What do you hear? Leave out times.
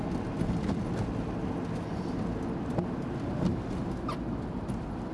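Steady engine and road noise of a moving bus heard from the driver's cab.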